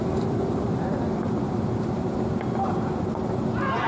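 Open-air cricket-ground ambience: a steady low hum with a few faint clicks and a single sharp knock about three seconds in. Players then burst into a loud shouted appeal right at the end.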